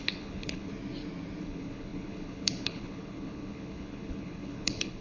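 Small sharp plastic clicks of the single push-button on an LED glove's battery module, pressed several times to switch the fingertip lights on: three clicks in the first second, then two quick pairs about two seconds apart.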